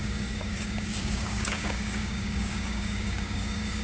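Steady low drone of an idling engine, even in level throughout, with a faint click or two about one and a half seconds in.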